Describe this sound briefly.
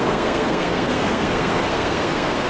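Rushing river water, a steady loud rush.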